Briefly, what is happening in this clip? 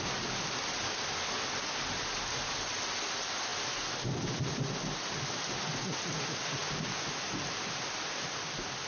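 Heavy rain falling steadily, with thunder rumbling through it.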